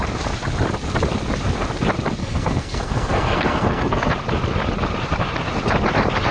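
Strong wind buffeting the microphone, a loud steady low rumble with many short irregular crackles and taps over it.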